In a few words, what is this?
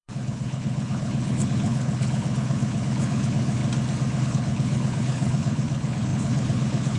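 engine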